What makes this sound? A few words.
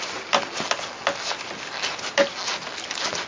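screwdriver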